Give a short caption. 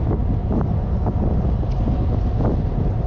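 Wind buffeting the microphone of a camera carried on a moving bicycle: a loud, steady rumble with frequent short knocks and rattles through it.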